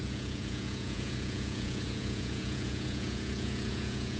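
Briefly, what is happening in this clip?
A boat's engine running steadily while under way.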